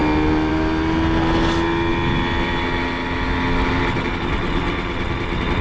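Simson moped's two-stroke engine running under way at a steady cruise. Its note creeps up slightly in the first second, then holds. Wind rumbles on the helmet microphone underneath.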